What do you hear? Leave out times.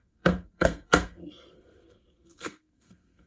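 A plastic drinking straw jabbed down into the plastic lid of a milkshake cup.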